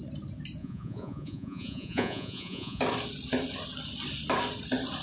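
Chopped onions sizzling in hot mustard oil in a metal kadai, with a steady frying hiss. From about one and a half seconds in, a wooden spatula scrapes and stirs against the pan in repeated strokes.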